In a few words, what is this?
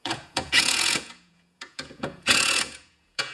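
impact driver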